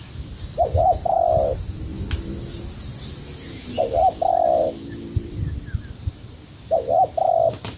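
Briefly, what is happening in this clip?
Spotted dove cooing.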